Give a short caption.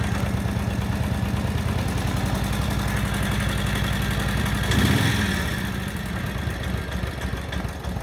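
1946 Harley-Davidson WL's 45-cubic-inch flathead V-twin running after a kick start.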